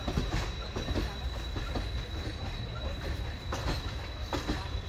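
Wheels of a passenger coach on the 20813 Puri–Jodhpur Superfast Express running along the track, heard from on board. A steady low rumble carries a few clacks over rail joints, with two pairs of quick double knocks in the second half. A thin steady high tone runs under it all.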